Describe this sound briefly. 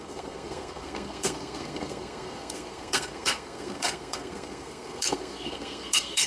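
Sharp clicks of a metal spatula and plate knocking against a metal pan, scattered through the first part.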